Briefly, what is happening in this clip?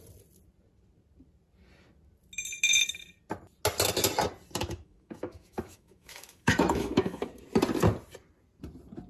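Irregular clinks, knocks and scrapes of metal and glass kitchenware being handled, with short pauses: a stainless steel tea tumbler and its infuser, a tin of loose-leaf green tea and the lid of a glass honey jar.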